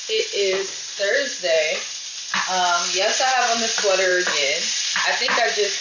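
A woman's voice, gliding and holding notes as in soft singing, over a steady sizzling hiss.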